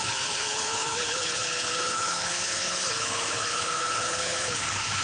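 Shifter kart's two-stroke engine at full throttle, its pitch climbing as it revs. The revs drop sharply about three seconds in at an upshift, then climb again before the engine note falls away near the end, over steady wind and engine noise.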